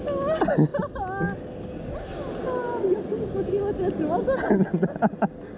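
Indistinct voices talking and exclaiming in short bursts over a steady rushing background noise.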